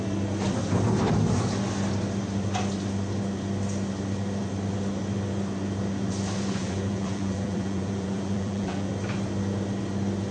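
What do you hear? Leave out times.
Steady hum of commercial kitchen machinery, the refrigeration units and ventilation running.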